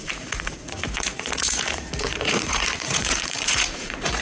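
Plastic packaging crinkling and crackling as it is handled, with a quick run of sharp crackles that is busiest in the middle seconds.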